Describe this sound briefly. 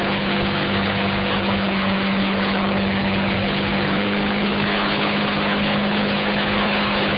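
Engine and propeller of a quarter-scale RC Piper J3 Cub in flight, heard close up from an onboard camera, running steadily over a loud rushing hiss. The engine note drops in steps as the throttle is eased back.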